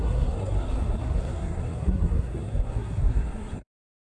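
Multirotor drone hovering low overhead, its rotors giving a steady noise with a faint high whine, mixed with rumbling wind buffeting on the microphone. The sound cuts off suddenly near the end.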